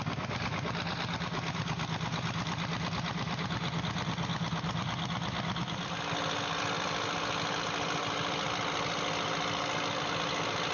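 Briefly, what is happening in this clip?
1953 Steyr 280 tractor's four-cylinder diesel engine running steadily under load while pulling a plough.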